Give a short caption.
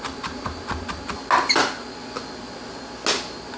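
Chef's knife mincing garlic on a wooden cutting board.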